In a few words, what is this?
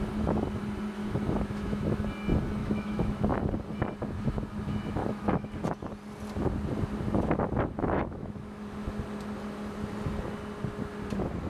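heavy machinery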